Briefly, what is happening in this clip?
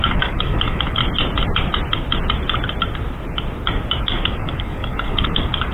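Metal spoon beating raw eggs in a glass bowl.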